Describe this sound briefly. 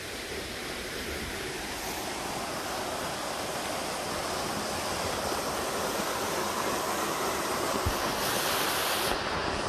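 A thin, low-flow waterfall pouring off a rock ledge into a plunge pool.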